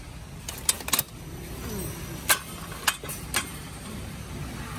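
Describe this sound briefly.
Used metal power tools knocking and clinking against each other as they are shifted by hand in a pile: about a dozen sharp, irregular knocks over a steady low rumble.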